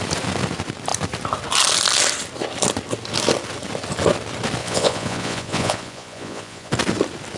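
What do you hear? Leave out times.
Close-miked chewing and crunching of crispy deep-fried snacks.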